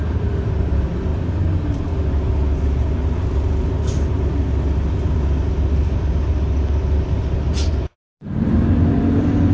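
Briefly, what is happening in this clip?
Detroit Diesel Series 50 engine of a 2001 Orion V city bus heard from inside the cabin: a steady low drone with a few sharp clicks or rattles.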